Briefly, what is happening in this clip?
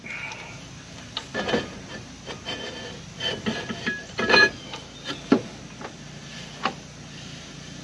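Jeep Wrangler TJ rear drum brake being adjusted.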